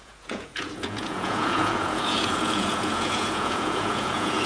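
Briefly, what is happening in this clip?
Metal lathe with a short copper tube spinning in its chuck and a hand-held tool set against the tube's end. First a few clicks and knocks as the work is handled.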